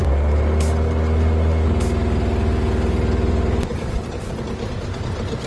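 Outboard motor on a small aluminium boat running steadily, its low hum dropping away abruptly about four seconds in as the motor is throttled back.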